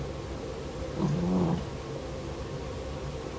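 A pet animal vocalizing once, briefly and low, about a second in, over a steady low hum.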